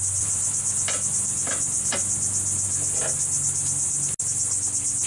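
Steady high-pitched trilling of insects with a fast, even pulsing, over a low steady hum. A few faint taps are heard.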